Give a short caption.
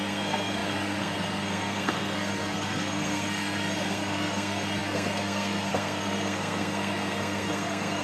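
Canister vacuum cleaner running steadily: a constant motor drone with several held pitches over an airy hiss. A few light knocks now and then.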